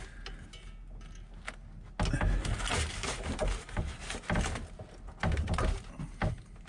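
Irregular clicks and knocks of a tool and hands working on 3/4-inch PEX water pipe as it is cut off. Faint at first, then busier from about a third of the way in.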